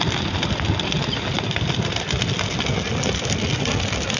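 Open fire of dry leaves and sticks crackling, with scattered sharp pops over a low rushing noise, as a goat head's hair is singed off in the flames.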